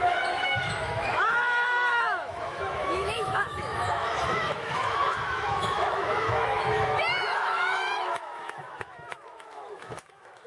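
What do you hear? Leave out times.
Basketball being dribbled on a hardwood gym floor, repeated low thumps, under the constant talk and calls of spectators, all echoing in a large gymnasium.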